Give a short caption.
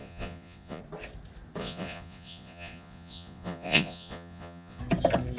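Scattered clicks, taps and a few sharper metallic knocks from hand tools working on a classic Alfa Romeo Giulia's clutch slave cylinder and its fittings.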